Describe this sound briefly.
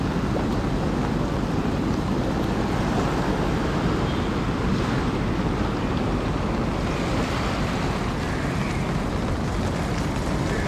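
Steady rushing of the flood-swollen Narayani River, with wind buffeting the microphone.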